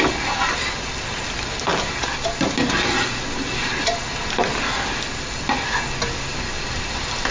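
A plastic slotted spoon stirring spaghetti in a saucepan of hot water, knocking against the pot about seven times at uneven intervals, over a low steady hiss from the water.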